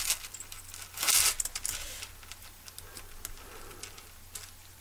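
Light scattered clicks and clinks of small metal chainmail rings being handled, with one sharper click about a second in, over a faint low hum.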